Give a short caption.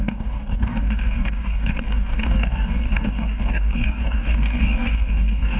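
Yeti full-suspension mountain bike rolling fast over a rocky dirt trail: the knobby rear tyre crunching over rock and gravel, the bike rattling and clattering over the bumps, under a constant wind rumble on the bike-mounted camera.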